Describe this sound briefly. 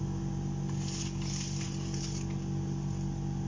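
A steady low hum from a running kitchen appliance.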